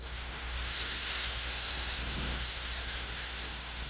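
Water poured into a pan of rice just toasted in oil, hissing and steaming as it hits the hot pan and grains. The hiss starts suddenly right at the beginning and holds steady.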